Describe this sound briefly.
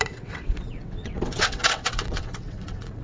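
Cooking sounds from a wok of hot frying oil.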